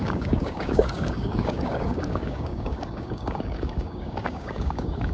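Paddle strokes and small splashes of water lapping against the hull of an Intex Explorer K2 inflatable kayak as it moves across the bay, over a low wind rumble on the microphone.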